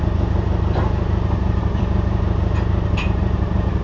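A nearby engine idling steadily, a low even rumble, with a few faint clicks over it, the clearest about three seconds in.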